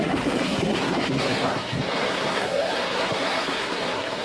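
Wind buffeting the microphone over water rushing past a small boat at sea; the noise drops to a quieter, steady water sound about two seconds in.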